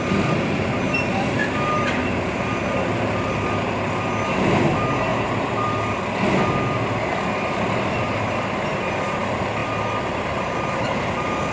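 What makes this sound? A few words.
reversing alarm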